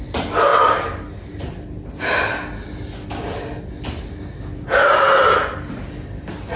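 A woman breathing hard between exercises, with four heavy breaths a couple of seconds apart, the third the loudest: she is out of breath from the workout.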